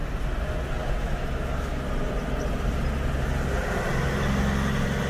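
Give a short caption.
Road and traffic noise from a moving car travelling beside a Peterbilt semi truck: the low drone of the truck's diesel engine and tyres.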